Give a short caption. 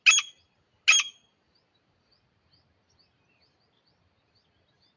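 Grey francolin (titar) calling.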